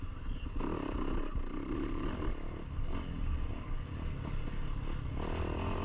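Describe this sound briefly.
Dirt bike engine running hard under the rider.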